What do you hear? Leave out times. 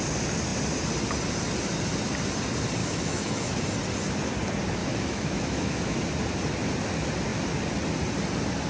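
Steady rush of a flowing river, an even hiss of running water that holds constant without a break.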